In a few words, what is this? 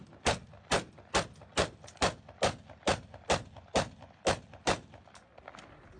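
assault rifle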